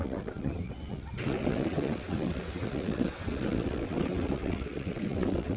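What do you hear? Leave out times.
Sea waves washing against a rock breakwater, with wind buffeting the microphone.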